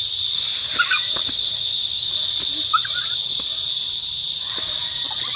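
Steady, high-pitched insect chorus droning in the cornfield, with a few short chirping calls about half a second in and about two and a half seconds in.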